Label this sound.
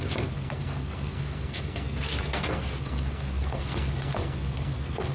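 kitchen work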